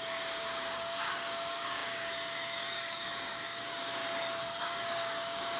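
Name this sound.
vacuum cleaner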